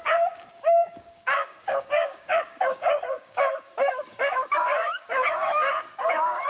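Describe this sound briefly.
A pack of beagles baying as they run a rabbit.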